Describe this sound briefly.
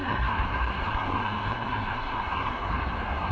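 Motorcycle riding along a city road: steady wind rush with heavy low buffeting, plus engine and road noise.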